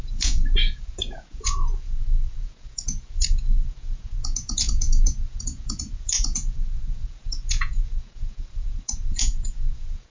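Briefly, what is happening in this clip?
Scattered short clicks and ticks.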